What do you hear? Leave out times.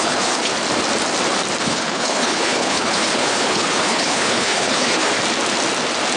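Heavy rain coming down hard and steady on a flooded street, an even, unbroken hiss of the downpour.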